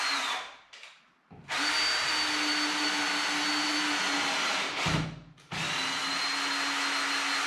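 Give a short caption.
Cordless drill driving a screw up into a plaster ceiling to probe for a joist.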